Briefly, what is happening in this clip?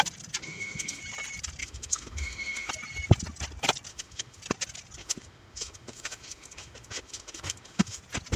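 Old wooden boards and sticks clattering and knocking as they are picked up, dragged and handled in yard debris, with rustling underfoot; the knocks are irregular and many.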